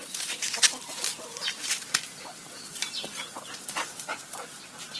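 Laying hens dust-bathing in dry soil: soft, faint clucks in the first second amid scattered scratchy clicks and rustles of flicked dirt.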